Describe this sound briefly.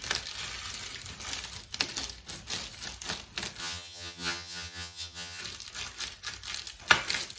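Reflectix foil-faced bubble insulation crinkling and rustling as a sheet is handled and fitted against a car window, with many irregular sharp crackles.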